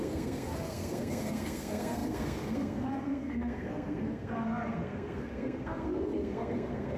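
Railway platform ambience beside a train: a steady low rumble with people's voices over it.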